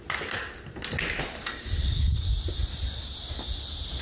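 Clicks of a lever door handle and latch as a back door is opened, then a steady high insect chorus comes in from outside, with a low rumble about two seconds in.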